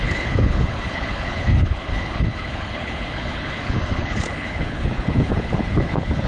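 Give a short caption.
Boeing 737-800's twin CFM56 jet engines at takeoff thrust during its takeoff roll.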